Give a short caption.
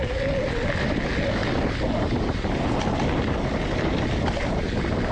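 Steady wind noise buffeting an action camera's microphone as a mountain bike is ridden along.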